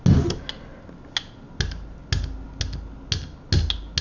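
Rubber brayer rolling block-printing ink back and forth on a clear inking slab and onto a lino block, with sharp clicks about twice a second.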